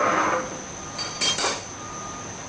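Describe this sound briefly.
Clinks, knocks and scrapes of a glass mason jar and its metal screw lid being closed and set down on a granite counter.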